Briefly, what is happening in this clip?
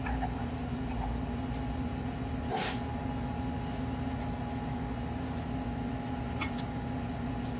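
Steady low hum with a few sharp knocks of a spatula and a mascarpone tub against a stainless steel mixing bowl.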